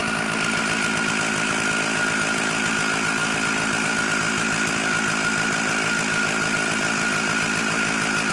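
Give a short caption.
Two-stroke Stihl chainsaw held at high revs, ripping lengthwise through a log to mill lumber, with a loud, steady engine note that holds its pitch throughout.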